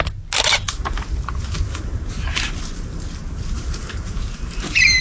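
Two short, loud rustles in the first second, then faint scuffing and rustling as a hiker moves along a bush track. A short, whistled bird call comes about five seconds in.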